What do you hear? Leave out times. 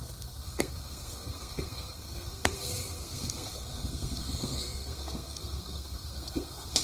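Corgi puppies chewing and tugging at trouser fabric: soft scuffing and rustling, with a few sharp clicks.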